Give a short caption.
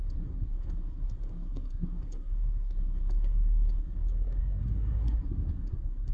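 Citroën BX 14's 1.4-litre petrol engine heard from inside the cabin while driving in town.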